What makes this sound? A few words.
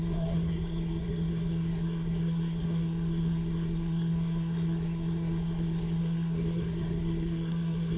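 turboprop aircraft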